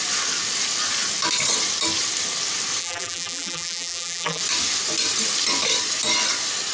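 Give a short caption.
Sliced onion frying in hot coconut oil in an aluminium pressure cooker.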